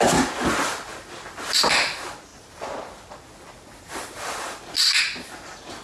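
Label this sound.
clicker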